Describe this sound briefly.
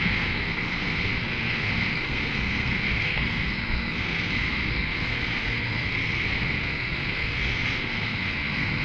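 Steady chorus of night insects such as crickets, a constant high trill with a faint pulsing above it, over a low steady hiss.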